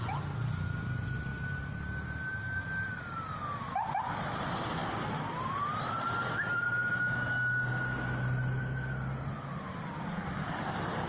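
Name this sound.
siren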